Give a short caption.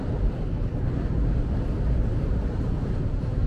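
Steady low rumble of wind and handling noise on a handheld camera's microphone as it is carried along, with no distinct events.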